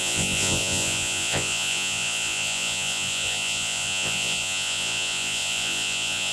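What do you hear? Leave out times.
Crushed coconut, onion and garlic frying in coconut oil in a clay pot: a steady sizzle.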